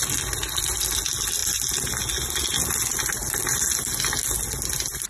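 Dumplings sizzling as they pan-fry in a non-stick frying pan: a steady hiss of frying with many small crackles and pops, cutting off suddenly near the end.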